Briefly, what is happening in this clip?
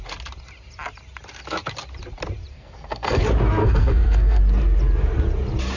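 Scattered clicks and knocks over a low rumble.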